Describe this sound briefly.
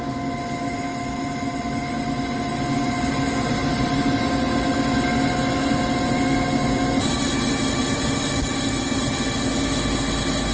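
Hankook CNC lathe turning a ductile iron roll: the spindle running steadily while the tool cuts, a loud machine sound with several steady whining tones.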